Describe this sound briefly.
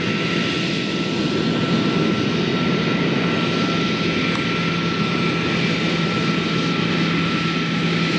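Large-scale RC Aérospatiale Gazelle helicopter with a Jakadofsky Pro 6000 model turbine, flying with its turbine and rotors running steadily.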